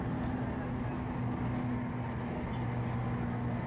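Running noise of a JR Kyushu 811 series electric train inside motor car KuMoHa 810-1, with its self-ventilated traction motors humming at a steady pitch.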